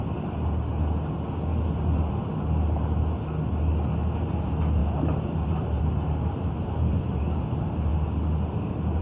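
Low diesel engine drone that throbs about once a second, over a steady wash of machinery noise. It comes from the engines of the docked cargo ship and the trucks waiting beside it at the quay.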